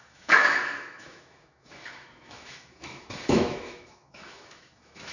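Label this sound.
trowel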